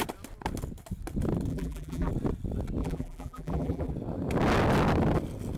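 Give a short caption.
Skateboard wheels rolling over concrete, broken by sharp clacks of the tail popping and the board slapping down as flatground flip tricks are attempted.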